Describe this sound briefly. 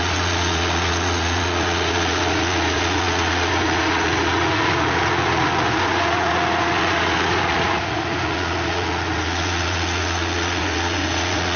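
Diesel engine of a Komatsu D31P crawler dozer running steadily under work, its pitch drifting slightly up and down.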